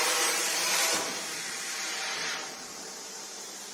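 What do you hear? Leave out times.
A 100-amp CNC plasma cutter's torch cutting holes in a steel tube.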